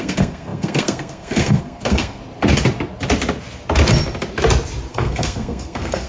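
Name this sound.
footsteps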